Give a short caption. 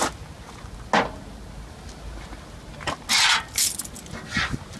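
Handling knocks and scrapes as a chainsaw with its engine off is shifted about on a steel bench top.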